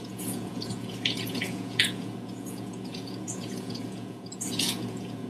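A spatula stirring a wet, chunky eggplant and tahini dip in a stainless steel mixing bowl: faint irregular squelches and scrapes, a little louder about one and a half seconds in and again about four and a half seconds in, over a steady low hum.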